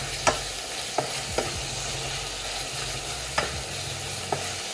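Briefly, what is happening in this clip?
Beef mince sizzling as it fries in a pan, with a steady hiss.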